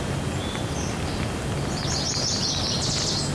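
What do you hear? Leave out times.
Steady heavy rain falling on trees and grass, with a few faint drip ticks.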